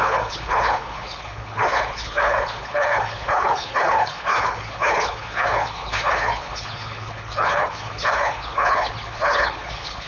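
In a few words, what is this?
dog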